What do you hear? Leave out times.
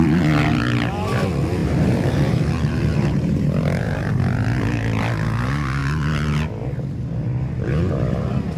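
Motocross dirt bikes racing, their engines revving up and down as the riders work the throttle over the track's jumps.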